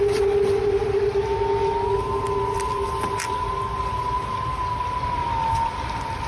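Sustained eerie tones, one low and one higher that rises slightly and wavers slowly, over a low rumble of outdoor noise, with one sharp click in the middle.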